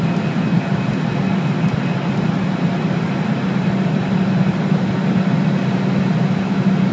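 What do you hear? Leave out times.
Airliner engines at takeoff power heard from inside the cabin, over a loud rolling rumble with a couple of thumps.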